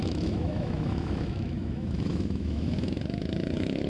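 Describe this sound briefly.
Several racing motorcycle engines running and revving continuously as the bikes race around a dirt track, loud throughout, with voices over the engine noise.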